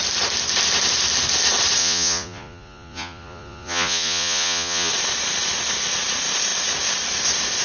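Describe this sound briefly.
MIG welding arc crackling and hissing on steel in three runs.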